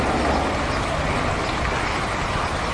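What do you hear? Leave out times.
Steady outdoor background noise, even and unbroken.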